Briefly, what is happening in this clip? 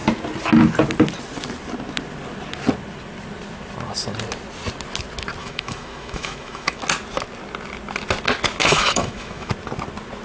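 Cardboard and plastic packaging being handled as a trading card box is opened.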